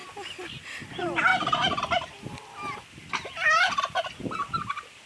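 Domestic turkeys gobbling: two bursts of rapid, warbling calls, the first about a second in and the second a couple of seconds later.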